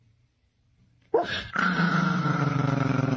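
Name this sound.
dog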